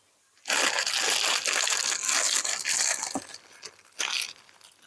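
Thin plastic bag crinkling as it is handled and pulled open around a portion of sticky rice, a continuous rustling for about three seconds, then one short rustle about a second later.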